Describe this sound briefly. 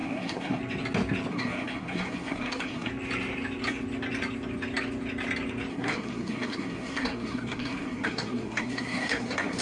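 1930s Junghans pendulum wall clock ticking steadily over a low steady hum.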